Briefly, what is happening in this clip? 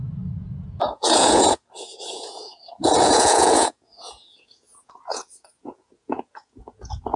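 A man eating spicy noodles with chopsticks.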